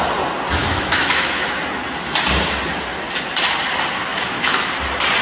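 Ice hockey play at a rink: a string of sharp knocks and three heavier thuds as sticks, puck and players strike the boards.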